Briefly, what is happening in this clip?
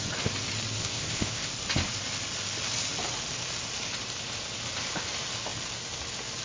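Chicken wings and leg quarters sizzling on a grill: a steady hiss with scattered pops and crackles.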